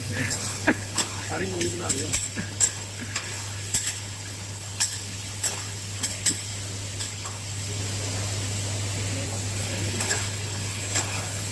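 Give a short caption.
Shredded cabbage and vegetables sizzling on a flat steel griddle, with two metal spatulas clacking and scraping against the plate at an irregular pace as they toss the food. A steady low hum runs underneath.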